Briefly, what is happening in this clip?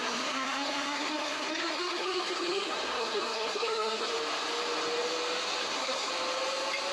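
Zipline trolley pulleys running along the steel cable, with a whine that rises steadily in pitch as the rider picks up speed, over a constant rushing noise.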